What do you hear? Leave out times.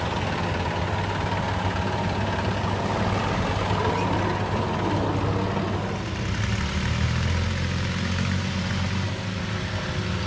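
Massey Ferguson tractor's diesel engine running steadily, heard close up from the driver's seat, with other tractors running alongside.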